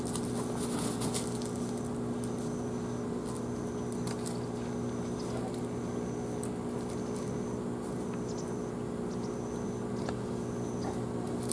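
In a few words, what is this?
crow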